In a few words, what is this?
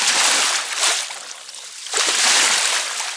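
water on hull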